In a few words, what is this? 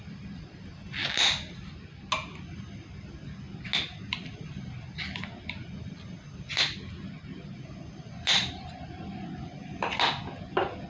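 scissors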